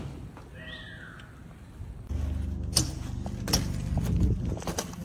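BMX bike on concrete: a steady low rumble of tyres rolling from about two seconds in, with several sharp knocks of the tyres popping off and landing on the ground as the rider hops. A short squeak about a second in.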